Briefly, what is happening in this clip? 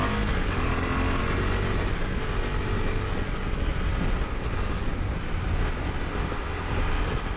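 KTM 390 Adventure's 373 cc single-cylinder engine and exhaust under way, the engine note rising and falling as the throttle changes.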